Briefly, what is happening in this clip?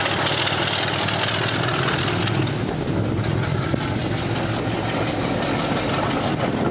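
Class 33 diesel locomotive hauling a passenger train past at speed.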